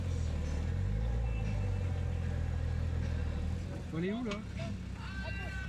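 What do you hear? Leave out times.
A 4x4's engine revving hard under load as the vehicle climbs a steep mud slope.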